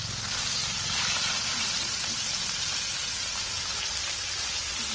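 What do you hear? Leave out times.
Turmeric-and-chilli-marinated catfish pieces sizzling as they shallow-fry in hot oil, a steady hiss with scattered small pops.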